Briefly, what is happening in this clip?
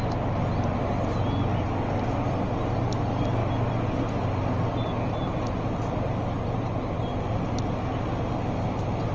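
Steady low rumble of outdoor background noise, with a few faint, short high chirps scattered through it.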